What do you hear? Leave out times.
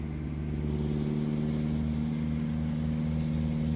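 Engine of a vehicle driving uphill, heard from inside its cab: a steady, loud drone with a throbbing low rumble.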